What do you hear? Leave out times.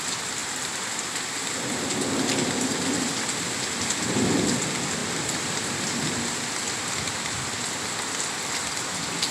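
Heavy thunderstorm rain falling steadily in a constant hiss.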